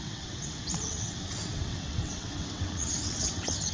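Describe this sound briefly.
Baby long-tailed macaque squealing.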